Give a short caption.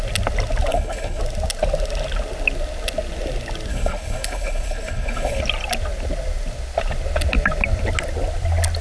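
Muffled underwater ambience from a camera held below the sea surface: a steady low rumble with a faint even hum and scattered light clicks throughout.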